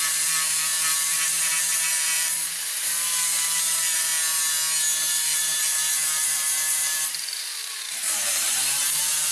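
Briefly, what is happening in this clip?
Corded angle grinder cutting through the sheet-steel casing of a microwave oven: loud grinding over the motor's whine.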